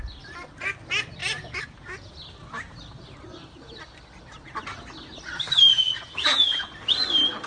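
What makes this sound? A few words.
bird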